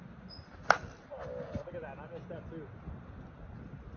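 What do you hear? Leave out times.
ASA Monsta TruDOMN8 slowpitch softball bat striking pitched softballs.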